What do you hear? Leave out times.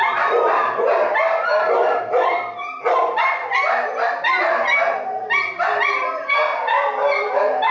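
Pet dogs howling together in a continuous chorus, the pitch gliding and wavering, mixed with yips and barks.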